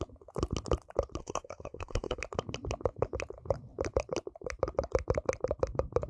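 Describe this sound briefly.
ASMR mouth sounds made into the microphone through cupped hands.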